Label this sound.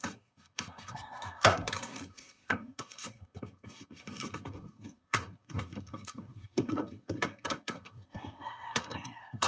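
screwdriver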